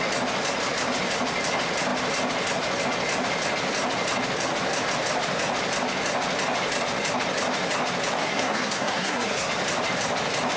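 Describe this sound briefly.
Belt-driven overhead line shaft running, its flat belts, pulleys and shaft bearings making a steady, rapid clatter.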